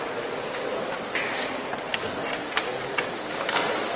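Marker pen drawing on a whiteboard: a scratchy stroke and several short sharp taps over a steady background hiss.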